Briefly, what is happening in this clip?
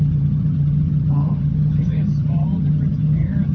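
Toyota 2ZZ-GE 1.8-litre inline-four in an MR2 Spyder running steadily on a chassis dyno, holding an even speed with no revving. Muffled voices talk over it at times.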